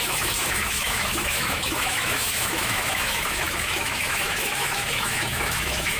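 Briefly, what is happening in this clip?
Tap water running steadily into a large plastic water drum in a tiled bathroom.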